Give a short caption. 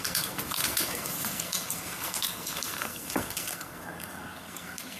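Crocodiles crushing snail shells in their jaws: irregular sharp cracks and crunches throughout.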